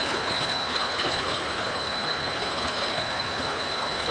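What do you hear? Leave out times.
A 1/10-scale electric RC crawler truck's motor and gears whining steadily as it crawls through shallow creek water, over an even rush of flowing water.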